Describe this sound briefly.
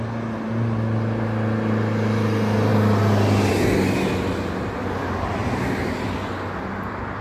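A motor vehicle driving past on the road.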